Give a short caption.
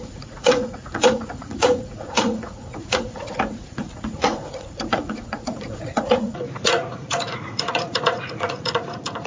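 Compressed-air blow gun hissing steadily as it blows sawdust out of an old woodworking planer.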